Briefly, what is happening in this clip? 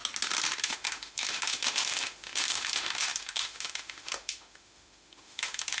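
Cookie-mix packet crinkling as it is squeezed and shaken to empty it into a mixing bowl. The crinkling comes in irregular bursts.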